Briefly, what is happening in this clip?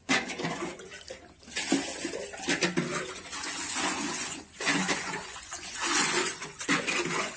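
Water splashing and sloshing in irregular bursts.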